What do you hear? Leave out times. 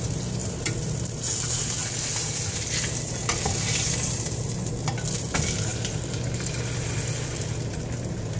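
Bacon-wrapped grilled cheese sizzling in hot bacon grease in a frying pan.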